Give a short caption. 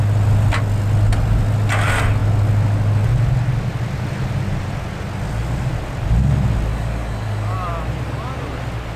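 Toyota 100-series LandCruiser V8 engine running under load as the bogged vehicle tries to drive out of soft sand, stuck to the diff and chassis rails.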